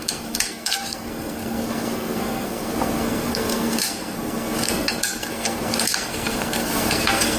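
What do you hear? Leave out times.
Screwdriver blade prying the wire retaining clip for the main seal out of a motorcycle fork's outer tube: irregular sharp metal clicks and scrapes as the blade catches and works the clip free of its groove.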